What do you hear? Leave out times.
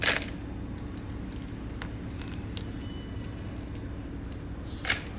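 Small metal ball bearings clicking and clinking as they are sorted by hand.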